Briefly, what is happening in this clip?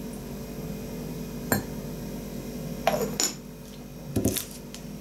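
Small clay teapot and teacup being handled.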